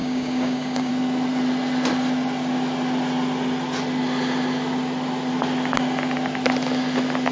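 Steady electrical hum of a reef aquarium's pumps running, over a soft hiss of moving water. A few sharp clicks, the loudest about six seconds in and another near the end.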